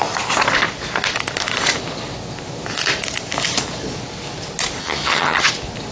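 Paper pages of a textbook being handled and turned, crinkly rustles coming in irregular bursts, the loudest a little before the end.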